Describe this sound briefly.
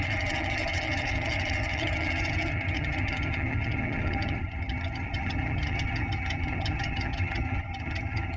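Modified pulling tractor's engine running at a steady speed through its open straight stack, loud, with a deep rumble.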